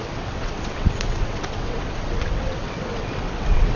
Dartington, Devon, UK - soundcamp2015dartington rain and cars